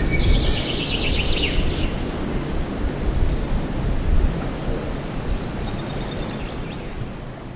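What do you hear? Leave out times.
Canyon ambience: a low, gusty rumble of wind.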